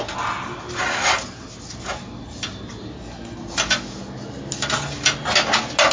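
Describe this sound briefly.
LED backlight strips being pulled loose and lifted off a TV's metal back panel.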